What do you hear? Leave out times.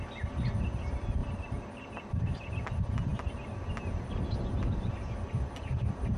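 Marsh ambience.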